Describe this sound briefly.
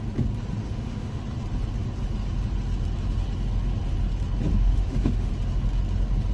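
Steady low rumble of a car driving on a wet road, heard from inside the cabin, with scattered light taps of raindrops on the windshield.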